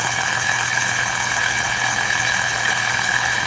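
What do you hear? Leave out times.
A fidget spinner with steel balls set in its arms spinning freely on a flat surface, giving a steady, jingly whir.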